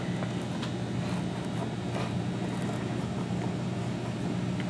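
A steady low hum runs throughout, with faint, scattered scrapes of a small metal offset spatula spreading icing over a silicone lace mat.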